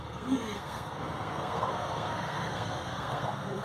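Steady rushing background noise with a low hum, running unchanged; a brief voice sound about half a second in.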